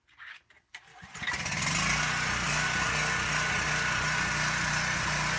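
Coleman Powermate 3500 W open-frame generator's Subaru single-cylinder engine being pull-started. After a brief noise from the starter pull, the engine catches about half a second in and within a second settles into a loud, steady unloaded run.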